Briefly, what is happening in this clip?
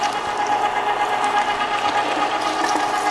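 Electric meat grinder running steadily, a motor hum with a steady tone and a few light ticks, as it pulls chilled moose, beef chuck and pork back fat through the coarse grinding plate.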